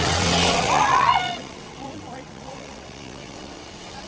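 A road vehicle's engine passing close by, loud for the first second and a half with a brief rise and fall in pitch as it goes, then fading to quieter street noise with voices.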